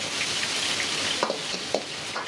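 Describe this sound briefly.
Food sizzling in a wok while it is stir-fried, with a metal ladle knocking and scraping against the pan many times throughout.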